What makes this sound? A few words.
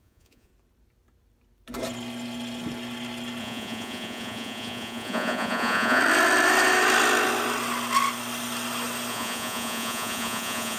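lathe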